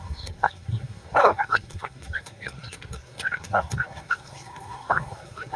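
Grey francolins calling softly at close range: a scattered run of short chirps and peeps, with one louder call sliding downward about one and a half seconds in.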